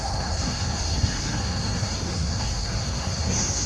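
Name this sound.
insects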